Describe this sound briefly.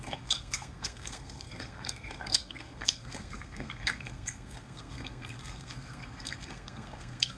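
Close-miked eating: chewing and biting with many irregular wet clicks and smacks, mixed with the crackle of shrimp shell being peeled by hand.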